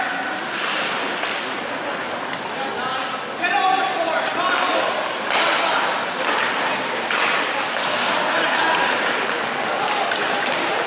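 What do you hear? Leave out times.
Ice hockey game in an indoor rink: spectators' voices and chatter throughout, with occasional sharp knocks from play on the ice.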